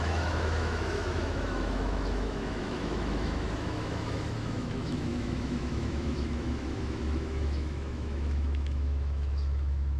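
Vehicle engine idling, a steady low rumble, most likely the bus waiting nearby.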